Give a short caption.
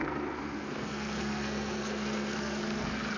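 Helicopter hovering nearby.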